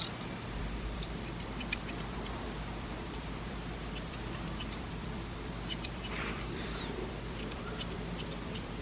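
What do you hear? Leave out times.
Straight grooming shears snipping through a poodle's leg fur: faint, sharp snips in small irregular clusters with pauses between.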